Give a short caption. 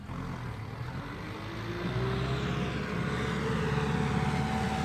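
Farm tractor engine running while ploughing.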